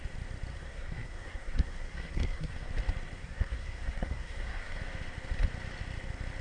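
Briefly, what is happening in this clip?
Riding noise of a mountain bike on a rough dirt trail, recorded by a camera mounted on the bike: a steady low rumble with rattles and occasional sharp knocks as the bike goes over bumps.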